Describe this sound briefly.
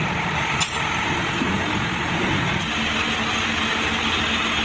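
A steady low mechanical rumble.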